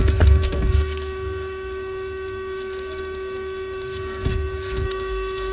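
Steady electrical hum with a few constant tones, broken by light knocks and handling sounds about half a second to half a second in and again around four and a half seconds in.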